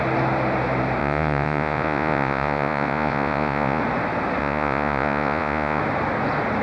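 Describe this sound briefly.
Diesel locomotive's engine running as the locomotive approaches slowly, a steady drone over an even hiss.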